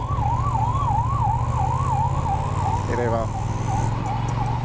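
An emergency-vehicle siren wailing rapidly up and down, about three sweeps a second, fading near the end. Under it is the steady low drone of the Triumph Bonneville T120's 1200 cc parallel-twin engine as the bike is ridden.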